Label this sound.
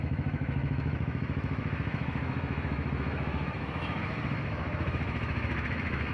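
road traffic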